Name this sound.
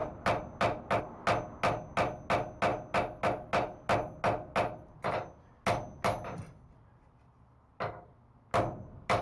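hammer on anvil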